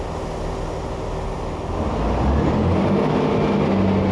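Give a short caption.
Class 158 diesel multiple unit idling at the platform, a steady low hum.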